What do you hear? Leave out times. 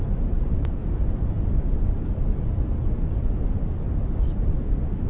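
Steady low rumbling noise, even and unbroken, with no distinct events.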